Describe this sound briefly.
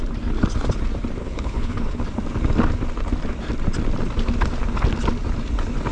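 Mountain bike riding fast over a rough trail: tyres rumbling over the ground and the bike rattling, with many sharp knocks from roots and rocks.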